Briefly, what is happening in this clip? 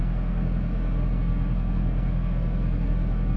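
Case IH Farmall 110C tractor's diesel engine idling steadily, heard from inside the cab.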